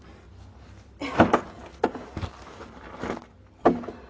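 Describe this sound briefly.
Hand digging in dry, stony soil: a metal-headed digging tool strikes and scrapes the earth in an irregular series of sharp knocks.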